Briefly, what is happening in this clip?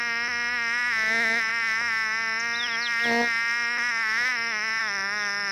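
Close, continuous buzz of a flying mosquito, its pitch wavering up and down as it flies about.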